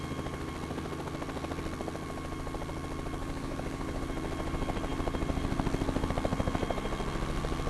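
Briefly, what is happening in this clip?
Tree-trimming helicopter flying.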